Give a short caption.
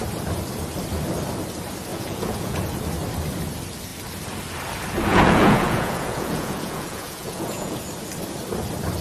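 Heavy rain falling steadily.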